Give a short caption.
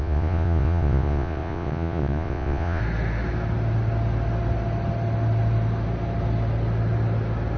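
Kintetsu Mo 1421's early Mitsubishi GTO-thyristor VVVF inverter drive.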